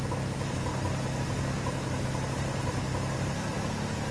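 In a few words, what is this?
car engine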